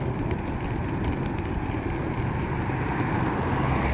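Steady hum of road traffic, with cars driving past on the street.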